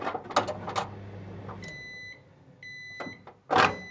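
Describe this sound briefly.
Microwave oven: a few clicks.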